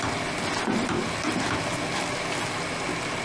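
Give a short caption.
A spoon stirring macaroni through thick cheese sauce in a metal pot, with scattered knocks and scrapes against the pot.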